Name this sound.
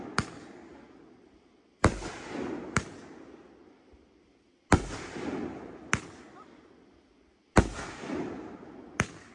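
firework cake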